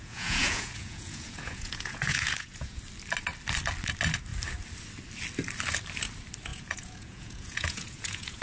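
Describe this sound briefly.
Hands tearing apart a roasted guinea fowl: crisp skin and meat crackling and ripping in short bursts.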